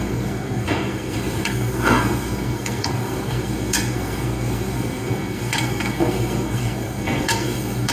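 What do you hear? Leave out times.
A metal sieve and utensils clinking and tapping against a stainless steel mixing bowl while flour is sifted into cake batter. The sharp clinks come scattered.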